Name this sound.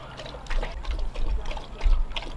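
dog drinking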